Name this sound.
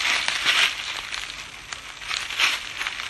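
footsteps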